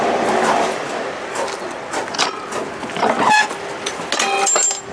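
Narrow-gauge railcar rolling on the rails, its rumble dying away about a second in. A string of sharp metallic clanks and brief squeals follows.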